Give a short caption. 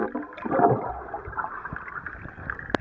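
Swimming-pool water sloshing and gurgling around a camera held in the water as it goes under the surface and comes back up, with surges of bubbling and splashing.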